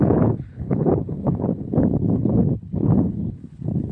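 Footsteps crunching on loose stony ground, a quick uneven string of steps, over a low rumble of wind on the microphone.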